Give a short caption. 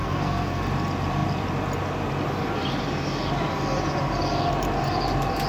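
Steady low mechanical hum of running machinery.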